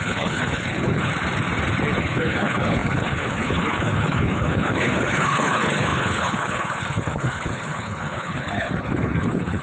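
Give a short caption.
Motorcycle engine running as the bike is ridden along, heard from the pillion seat, with a heavy, fluctuating rumble of road and air noise.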